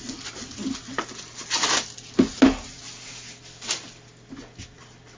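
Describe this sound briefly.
A cardboard trading-card box (2018 Leaf Valiant baseball) being handled and opened: scattered scrapes and rustles.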